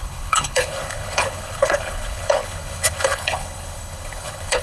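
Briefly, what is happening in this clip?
A metal spoon clinking and scraping against a copper pot as its contents are stirred.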